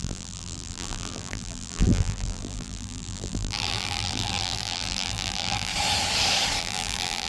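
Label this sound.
sprayer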